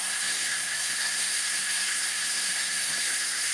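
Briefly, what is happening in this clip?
Sawmill band saw running and cutting through timber: a steady, high-pitched hiss of blade through wood with a thin, even whine.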